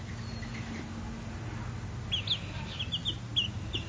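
Young chickens peeping: one short high cheep at the start, then a quick run of high peeps, several a second, through the second half.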